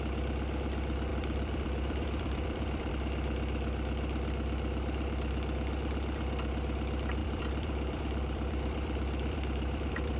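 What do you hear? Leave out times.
Vauxhall Cavalier's X20XEV 2.0-litre 16-valve four-cylinder engine idling steadily, warming up so the coolant circulates through the newly fitted thermostat.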